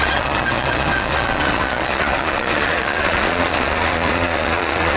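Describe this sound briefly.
Small gasoline engine of a stand-up motor scooter running smoothly as it is ridden, its carburettor freshly cleaned with the jets bored out.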